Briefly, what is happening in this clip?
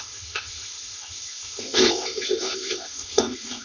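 Metal spatula scraping and knocking against an aluminium pot as a fish head is stirred in frying spice paste, over a steady sizzle.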